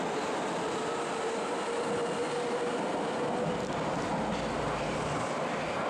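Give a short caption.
Nagoya Municipal Subway 5050-series train running past the platform in an underground station: steady wheel-and-rail rumble and hiss.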